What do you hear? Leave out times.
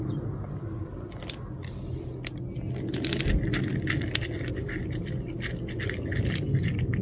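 A cat crunching dry kibble from a ceramic bowl.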